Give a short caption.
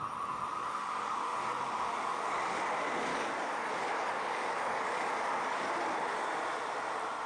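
A Trenitalia ETR 104 'Pop' electric multiple unit passes through the station without stopping.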